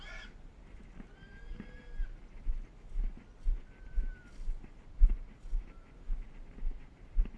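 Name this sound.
footsteps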